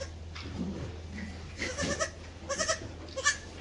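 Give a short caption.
Newborn Mini Silky Fainting goat kids bleating.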